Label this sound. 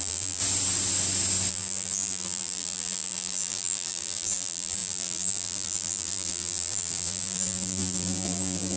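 insects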